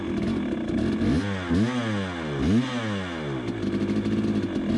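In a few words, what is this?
dirt bike engine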